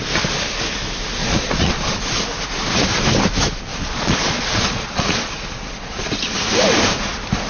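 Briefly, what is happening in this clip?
Sleeping bag fabric rustling and swishing as it is rolled up and stuffed into its stuff sack, with irregular bumps and knocks of handling.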